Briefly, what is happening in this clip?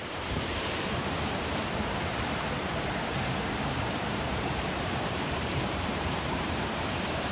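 Steady rush of a mountain stream's flowing water.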